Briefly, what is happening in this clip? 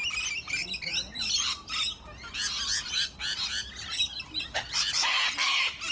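A mixed flock of sulphur-crested cockatoos and rainbow lorikeets squawking and chattering, with many short, shrill calls overlapping.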